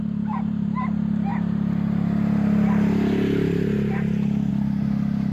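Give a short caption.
Side-by-side utility vehicle's engine running at a steady low speed while it tows a roping dummy through arena sand.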